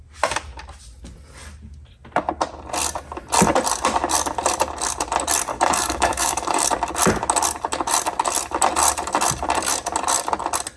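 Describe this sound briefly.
Ratchet wrench with a 10 mm socket clicking rapidly as it tightens the screws of a plastic engine top cover.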